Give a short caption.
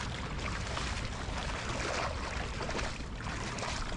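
Wind rumbling on the microphone over river water, with irregular splashes and rushes of water.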